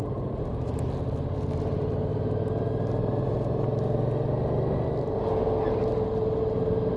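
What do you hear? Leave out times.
Yamaha XSR700's parallel-twin engine running steadily on the move, with road and wind noise around it.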